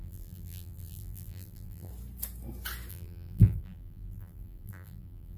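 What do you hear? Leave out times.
Plastic acrylic paint bottles being moved and set down on a work table: a few light knocks.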